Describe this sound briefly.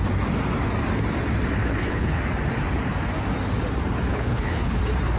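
City street traffic: a steady wash of road noise with a low engine rumble underneath.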